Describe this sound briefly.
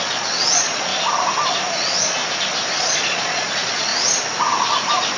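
Dawn birdsong over a steady high insect drone.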